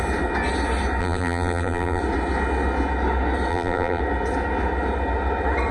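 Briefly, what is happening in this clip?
Amtrak Texas Eagle passenger cars rolling past over a grade crossing at speed: a loud, steady rumble and rush of wheels on rail. The crossing's warning bell rings over it.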